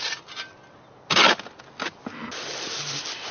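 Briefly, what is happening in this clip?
Hand-mixing concrete in a steel wheelbarrow: a bucket is emptied into the barrow with several sharp knocks.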